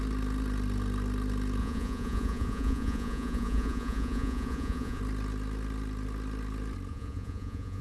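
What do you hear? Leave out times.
2016 Porsche GT4's 3.8-litre flat-six idling through a full Akrapovic exhaust, headers included.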